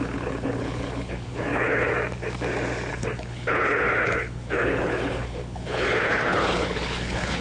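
Electric steam iron pressing a hem over a strip of heavy paper: three soft noises about a second each, a couple of seconds apart, over a steady low mains hum.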